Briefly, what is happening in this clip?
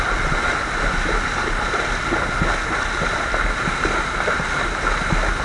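Steady rush of shallow river water with small scattered splashes, as horses wade through the river.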